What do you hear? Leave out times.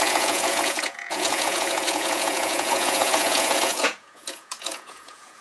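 Electric sewing machine running a zigzag stitch through paper, with the rapid rattle of the needle in three runs.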